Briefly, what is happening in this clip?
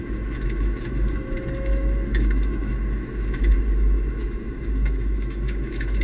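Nissan 350Z's 3.5-litre V6 with a Nismo cat-back exhaust, heard from inside the cabin while the car is driven on track. The engine note falls and climbs again as it is driven hard, over a heavy low rumble of road and wind noise.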